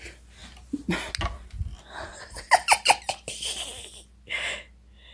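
Camera being pulled down and handled: several knocks and scrapes with short squeaks, loudest a little over half a second in and again around two and a half seconds in, with a few breaths.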